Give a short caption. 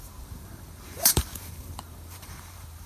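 TaylorMade M2 golf driver striking a golf ball off a mat.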